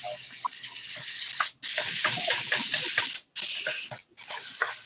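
Prawns, garlic and chopped firm tofu stir-frying in oil in a wok: a steady sizzle, with light knocks and scrapes of a ladle stirring. The sizzle drops out briefly a few times.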